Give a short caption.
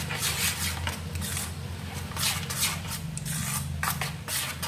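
Steel spoon stirring thick rava idli batter in a stainless steel kadai, a steady run of rapid scraping and clinking of metal on metal, mixing in water just added to thin the batter. A steady low hum runs underneath.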